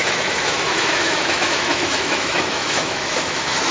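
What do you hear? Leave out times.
Freight train's flatcars and boxcars rolling past close by: steady wheel-on-rail noise with occasional clicks of the wheels over rail joints.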